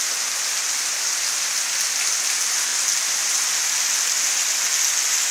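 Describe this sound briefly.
Heavy rain pouring down onto standing floodwater and wet paving, a loud, steady hiss.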